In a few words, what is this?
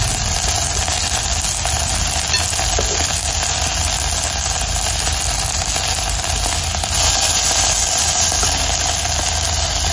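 frying fish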